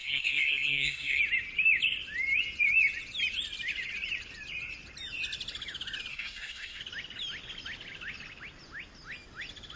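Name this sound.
bird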